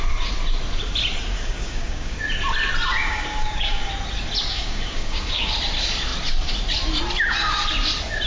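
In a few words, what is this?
birds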